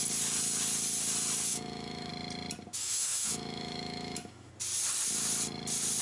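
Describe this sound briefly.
Airbrush spraying paint in repeated on-off bursts as the trigger is pressed and released.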